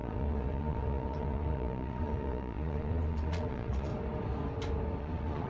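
Low-floor metre-gauge tram running, heard from the driver's cab: a steady low rumble with a humming whine from the electric drive, and a few sharp clicks around the middle.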